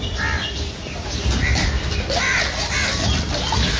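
Crows cawing several times, over a low rumble.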